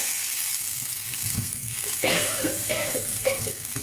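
Oil sizzling steadily in a stainless steel pan with frying shallots, garlic, coriander seeds and a lump of tamarind. A short voice-like sound comes about two seconds in.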